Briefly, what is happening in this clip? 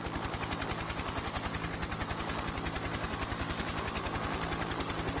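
Helicopter in flight heard from inside the cabin: a rapid, even beat of the rotor blades over a steady engine drone.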